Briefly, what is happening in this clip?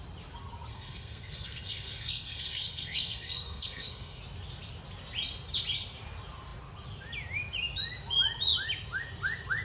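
Birds chirping in repeated bursts of quick, falling notes.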